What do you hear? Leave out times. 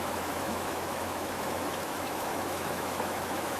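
Botan River rushing and splashing over rocks along the bank, a steady sound of fast-flowing river rapids.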